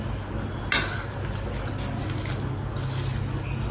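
A metal spoon clinks once against a ceramic mixing bowl about a second in, a sharp click with a short ring, while tuna and chopped vegetables are stirred. A faint low steady hum runs underneath.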